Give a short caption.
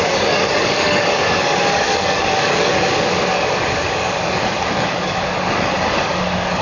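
Melbourne Metro Comeng suburban electric train approaching and running past on the track.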